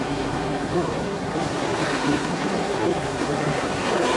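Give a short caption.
Steady wind buffeting the microphone over the rush of water, heard from a moving boat out on a lake.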